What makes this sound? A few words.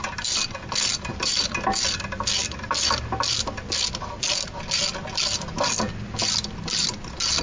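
ratchet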